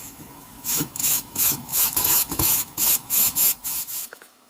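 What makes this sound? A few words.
paintbrush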